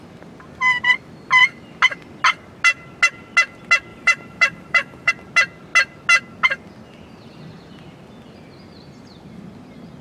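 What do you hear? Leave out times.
A series of turkey yelps.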